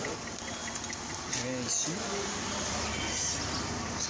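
Kia Sorento's turn-signal flasher ticking fast, over the steady background of the running car. The flasher is in hyperflash, blinking faster than normal, which is the sign of a fault in the indicator circuit.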